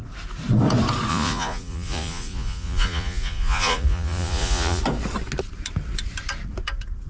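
Scattered light clicks, taps and rubbing of a glow plug on a magnetic pickup tool and a gloved hand working it down between engine parts toward its hole, with a louder rustle about half a second in.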